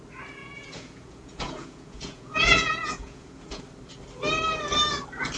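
A house cat meowing three times: a faint meow about half a second in, then two louder meows about two and a half and four and a half seconds in.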